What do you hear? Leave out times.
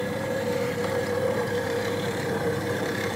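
OO gauge model steam locomotive's electric motor whining steadily as it runs along the track hauling a coach.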